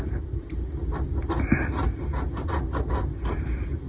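A metal coin scraping the coating off a paper scratch-off lottery ticket in quick, irregular short strokes, faint.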